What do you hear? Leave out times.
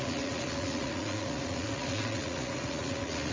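A steady machine hum with several fixed tones runs throughout, under faint scrapes of a wooden spatula stirring squid in a wok.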